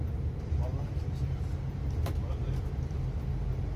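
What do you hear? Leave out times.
Steady low drone of a Neoplan Tourliner coach's diesel engine and road rumble, heard from inside the cabin at highway speed.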